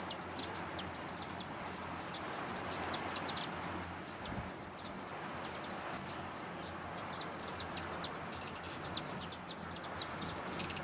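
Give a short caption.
Many hummingbirds at feeders: their wings make a steady high-pitched buzzing trill, with scattered short chips and chirps from the birds over it.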